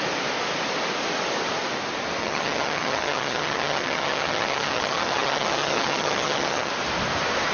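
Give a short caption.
Surf breaking on a sandy beach: a steady, even wash of waves.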